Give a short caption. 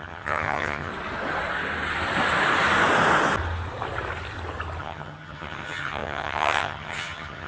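Small waves breaking and washing up the beach.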